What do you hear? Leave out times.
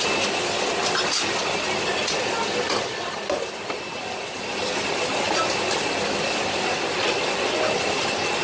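Cleaver chopping roast duck on a round wooden chopping block: a handful of sharp chops at irregular intervals.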